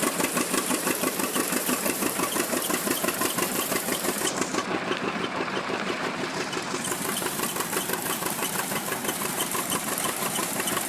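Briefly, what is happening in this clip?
28-inch IHC wooden threshing machine running, turned by a long flat drive belt from an engine, with a steady rhythmic chugging and mechanical clatter.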